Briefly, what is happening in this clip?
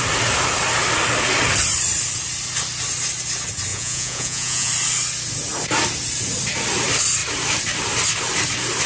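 Spray foam gun hissing as it sprays polyurethane foam insulation.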